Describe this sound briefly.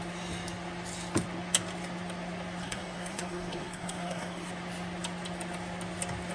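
Light metallic clicks and taps of throttle body mounting bolts being fitted and threaded in by hand.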